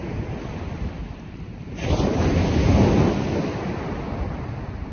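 Waves breaking on the shore: a wave comes in about two seconds in, swells and then slowly washes back, with wind buffeting the microphone throughout.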